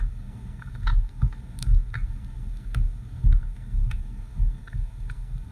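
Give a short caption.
Spatula stirring thick hot-process soap batter in a crock pot, just thinned with coconut cream.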